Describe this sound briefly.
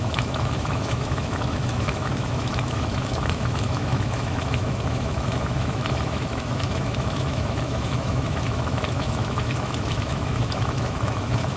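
Spicy pork backbone simmering in thick red sauce in a stainless steel pot, bubbling and popping steadily over a constant low hum.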